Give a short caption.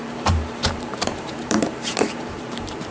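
Kitchen handling sounds: scattered clicks and knocks of things being moved and set down.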